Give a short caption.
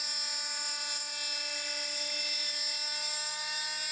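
Robbe Moskito RC helicopter's Novarossi 50H 8.4 cc two-stroke glow engine running at high speed with its rotors turning. It gives a steady high-pitched whine whose pitch and level rise and fall a little.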